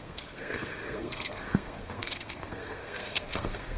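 A small hand-held blade scraping and cutting a raw chikanda orchid tuber close by, in short scratchy strokes about once a second.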